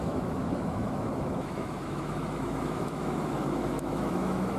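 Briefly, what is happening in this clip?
Large coach buses driving past, engines running over steady road noise, with horn toots.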